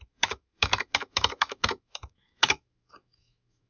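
Typing on a computer keyboard: about a dozen quick, uneven key clicks over the first three seconds.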